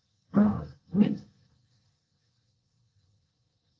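Two brief, low murmured syllables from a person's voice in the first second and a half, then near silence with a faint hiss.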